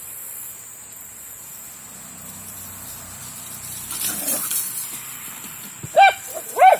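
Silken Windhound giving two short, high-pitched barks about a second apart near the end, during rough play.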